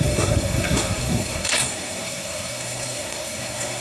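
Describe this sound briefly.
Handling noise from an iPhone 6 Plus display module as its small side screws are undone with a precision screwdriver.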